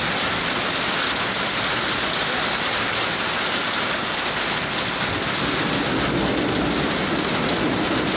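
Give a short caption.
Heavy rain falling steadily.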